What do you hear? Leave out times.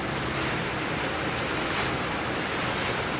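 Motorboat engine humming over steady wind and water noise.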